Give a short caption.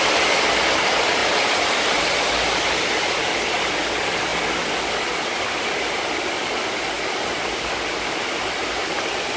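Steady rushing noise of a ride in an open cabin of a Doppelmayr cabriolet lift.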